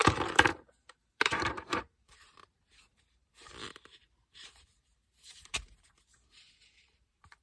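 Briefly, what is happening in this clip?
Large molded plastic Lego Galidor pieces being handled and taken apart: scattered clicks, light knocks and scraping of hard plastic.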